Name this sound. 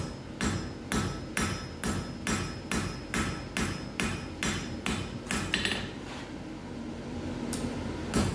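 anvil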